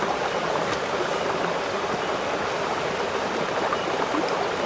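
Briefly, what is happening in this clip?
Steady rushing of a forest river.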